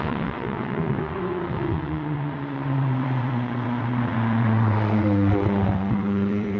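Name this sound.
sports car engine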